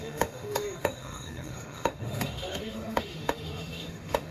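Knife blade striking a wooden chopping block as a fish is cut: a string of about nine sharp, irregular knocks.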